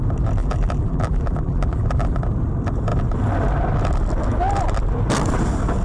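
Car cabin noise recorded by a dashcam while driving: a loud, steady low rumble of road and engine with frequent sharp clicks and knocks. A brief harsh burst of noise comes about five seconds in.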